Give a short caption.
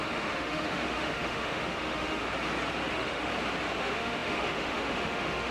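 Fire truck engine running steadily at the scene, a constant rushing noise with no change in level.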